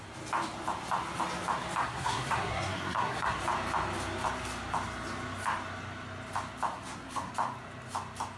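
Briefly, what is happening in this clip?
Chef's knife chopping on a wooden cutting board.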